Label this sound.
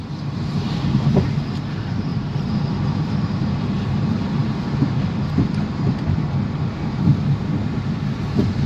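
car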